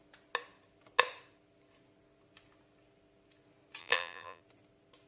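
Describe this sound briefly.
Spatula scraping and knocking against a stainless-steel mixing bowl as a mousse mixture is stirred and folded.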